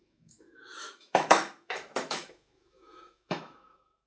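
Bonsai scissors snipping through tree roots: a soft rustle, then a quick run of about five sharp snips and one more near the end.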